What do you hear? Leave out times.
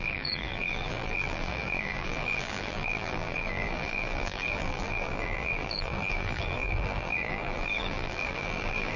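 Crickets chirping at night.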